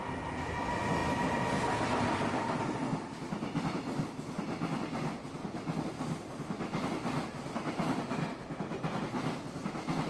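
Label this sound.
freight train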